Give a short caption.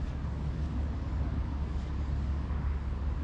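Urban road traffic noise: a steady low rumble.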